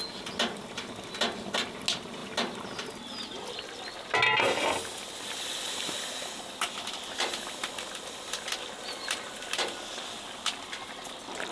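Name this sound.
boiling sauce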